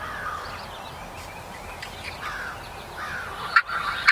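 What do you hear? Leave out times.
Wild turkeys calling.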